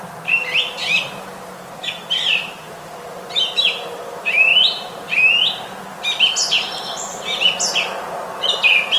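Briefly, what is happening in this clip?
Songbirds singing: quick runs of short, high chirps and trills, one phrase after another.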